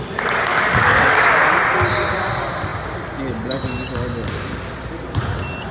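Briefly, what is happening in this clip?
Basketball bouncing on a hardwood gym floor in an echoing hall.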